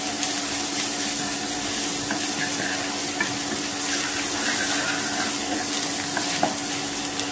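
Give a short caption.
Onions with garlic-ginger paste and ground spices sizzling steadily in oil in a pan while being stirred and fried down for a curry base, with a few sharp knocks of the spatula against the pan.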